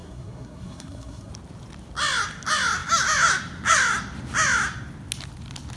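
American crows cawing: a quick run of about six harsh caws, each falling in pitch, lasting about three seconds.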